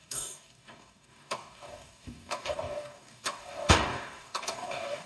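Chicken frying in hot coconut oil, a steady sizzle, with a metal fork clicking and knocking against the pan and a glass plate several times as pieces are lifted out; the loudest knock comes about three and a half seconds in.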